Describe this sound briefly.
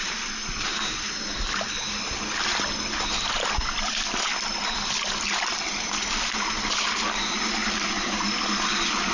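Shallow creek water trickling and gurgling, with scattered short splashes and knocks.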